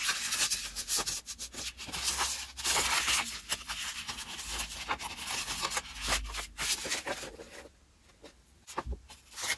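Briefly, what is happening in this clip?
Sheets of colored construction paper rustling and rubbing as they are pressed along a crease, folded and handled, with small crinkles and taps.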